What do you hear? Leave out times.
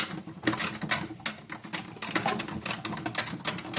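Toy Miele W1 washing machine turning its drum during a rinse: a steady motor hum under a dense, rapid rattle of clicks.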